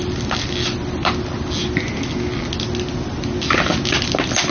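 Stiff clear plastic packaging being pried and bent by hand: a few scattered clicks, then a quick run of crinkling crackles near the end.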